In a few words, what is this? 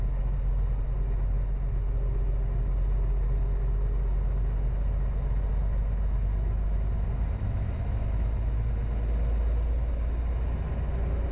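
truck engine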